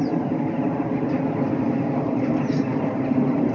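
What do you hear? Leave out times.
A steady low engine drone, with a few faint high bird chirps above it.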